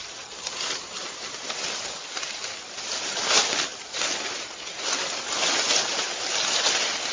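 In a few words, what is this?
footsteps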